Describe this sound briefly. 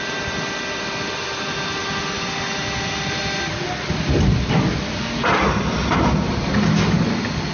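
Running injection molding machines in a workshop hall: a steady machine hum with several tones.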